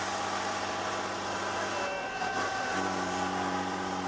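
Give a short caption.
Tatra 813 eight-wheel-drive truck's diesel engine running under heavy load on a steep dirt climb, black smoke pouring out.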